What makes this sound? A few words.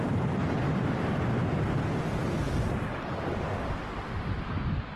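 stream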